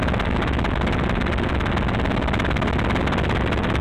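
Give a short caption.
Small helicopter in cruise flight, heard from inside the bubble cockpit: a loud, steady drone of engine and rotor with a low hum underneath and a constant rush of noise.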